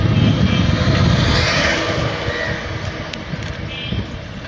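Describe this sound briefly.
Street traffic heard from a moving vehicle.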